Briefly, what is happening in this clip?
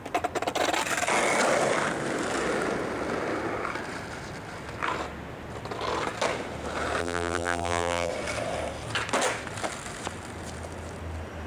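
Skateboard rolling on street asphalt, the wheel rumble coming and going in long stretches. Several sharp clacks of the board on the pavement are scattered through it.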